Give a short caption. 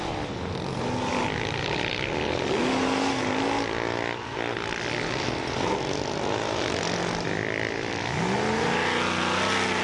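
Off-road race truck engines revving hard and running at high speed on a dirt track, the pitch climbing and dropping again and again as the throttle opens and closes.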